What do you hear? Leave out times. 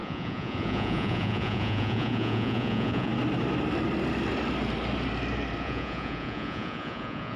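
Buses' diesel engines running as they drive past.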